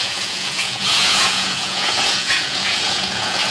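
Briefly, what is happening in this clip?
Cauliflower frying in hot oil in a large iron kadai.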